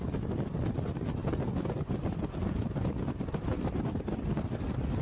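Heavy wind buffeting the microphone over steady road and tyre noise, recorded from a vehicle moving at speed.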